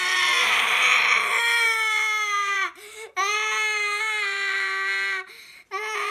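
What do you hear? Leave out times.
A baby's cry: three long, drawn-out wails on a high, fairly steady pitch.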